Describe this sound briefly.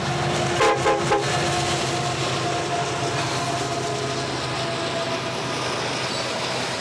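Loaded coal train climbing a grade.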